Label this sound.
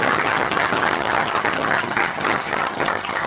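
applause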